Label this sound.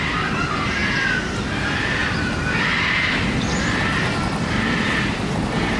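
bird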